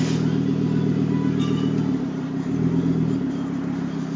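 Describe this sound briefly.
Volvo S70 T5's turbocharged inline-five running loud and raspy through an open downpipe with no exhaust behind the turbo, idling as the car creeps along, its pitch dipping and rising with small throttle changes a few times.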